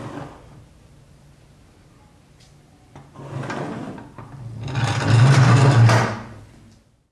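Restored 1965 Nylint Bronco pressed-steel toy rolling and scraping across a workbench top, its wheels rumbling, in three passes; the last, as it is pushed away, is the longest and loudest. The sound cuts off abruptly about six and a half seconds in.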